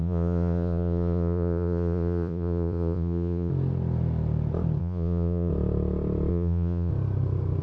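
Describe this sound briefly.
Motorcycle engines running while riding, the pitch rising and falling with the throttle, at times two engines at different pitches, with a few short clicks.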